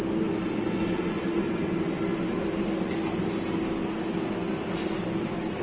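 A steady machine hum, one constant low tone over an even haze of noise, with a faint click about four and a half seconds in.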